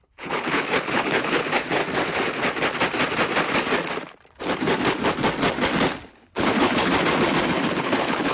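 Rocks rattled hard inside a plastic jug, a fast, loud rattle of many quick knocks. It comes in three bouts, with short breaks about four seconds in and just after six seconds.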